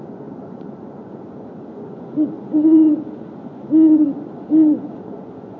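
Male great horned owl giving its territorial hoot: a run of deep hoots, a short note then a longer one, a brief pause, then a longer and a short note.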